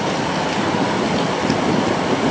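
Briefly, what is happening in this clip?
Steady rush of river water flowing past the piers of a vented dam.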